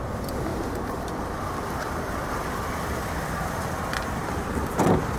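Steady background noise, then two sharp clunks about half a second apart near the end, from the SUV's door being handled.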